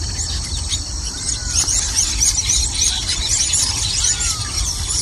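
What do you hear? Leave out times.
Weaver-bird colony chattering.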